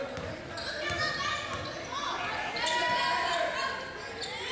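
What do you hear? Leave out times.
Voices shouting and calling out in a gymnasium.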